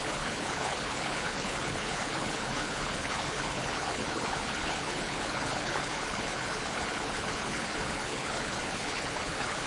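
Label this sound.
rain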